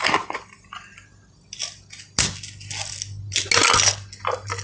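Plastic fingerboard obstacle being handled and set down on the floor: a quick series of clicks and knocks, a sharp knock about two and a half seconds in, and a louder cluster of knocks a second later. A low hum runs from the sharp knock onward.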